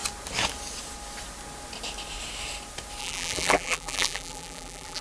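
Pages of a small paperback booklet being turned by hand: faint paper rustles, one at the start and two more a little after halfway.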